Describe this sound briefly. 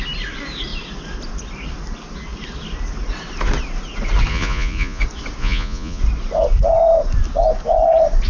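Birds chirping and twittering around a bird table throughout.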